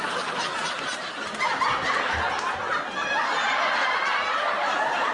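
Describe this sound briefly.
Sitcom laugh track: many people chuckling and laughing together, keeping up a steady level.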